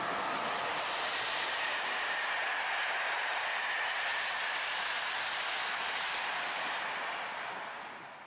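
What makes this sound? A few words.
passenger train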